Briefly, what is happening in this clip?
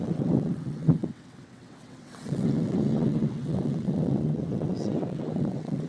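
Wind buffeting the phone's microphone in gusts.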